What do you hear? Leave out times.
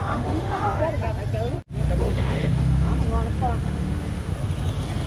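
Street-market ambience: voices chattering over a steady low rumble.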